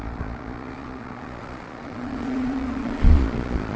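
Room tone with a steady low hum, and a single low thump a little over three seconds in.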